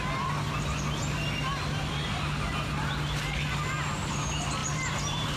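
Many birds calling at once: short chirps and thin gliding whistles come and go over a steady low hum.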